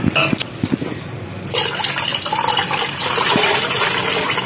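Water poured in a stream into a steel bowl of curd, thinning it into buttermilk: a steady splashing that starts a little under two seconds in, after a few light clicks of the vessels being handled.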